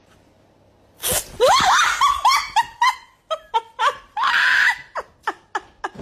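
A person shrieks and laughs hard in short, high-pitched bursts. It starts suddenly about a second in, with a louder shriek just past the middle, and ends in a run of quick falling laughs.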